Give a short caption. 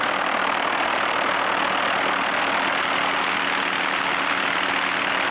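Steady helicopter noise: an even rushing drone with a low, unchanging engine hum beneath it.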